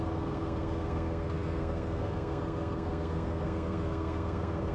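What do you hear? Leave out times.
Steady drone of a light aircraft's engine and propeller in level flight, heard inside the cabin with the rush of air over the airframe.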